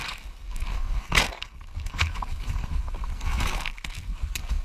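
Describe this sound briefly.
Seawater splashing and sloshing around a camera strapped to a Boston terrier as it moves through breaking surf, with irregular sharp splashes over a constant heavy rumble of wind and water on the microphone.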